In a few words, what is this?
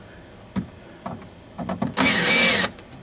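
cordless drill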